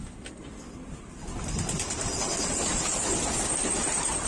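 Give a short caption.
A flock of domestic pigeons at the loft.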